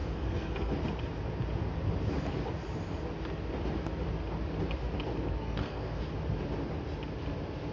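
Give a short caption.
Ohmi Railway electric train running between stations, heard from inside the passenger car: a steady rumble of wheels on the rails with a constant hum, overlaid by quick rattling ticks from the car body.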